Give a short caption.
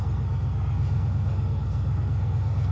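Off-road rock-crawling rig's engine running under load.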